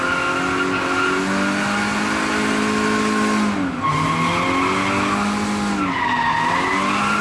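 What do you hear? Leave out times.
BMW E36 drift car heard from inside the stripped cabin. The engine is held at high revs, drops and climbs again several times, and the winter tyres squeal as they slide sideways and are worn down.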